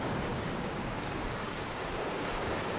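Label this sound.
ocean waves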